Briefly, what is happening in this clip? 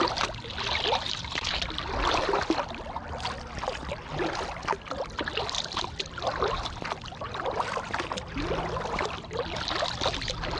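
Kayak paddle blades dipping and pulling through the water in a steady rhythm of strokes, with water trickling and dripping off the blades between them.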